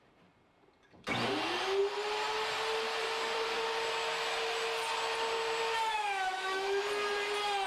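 An electric router in a mortising jig switches on about a second in, spins up quickly and runs with a steady high whine. From about six seconds in its pitch sags and wavers as it takes load, the bit cutting a mortise into the door edge.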